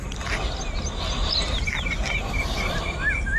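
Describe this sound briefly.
Birds chirping faintly.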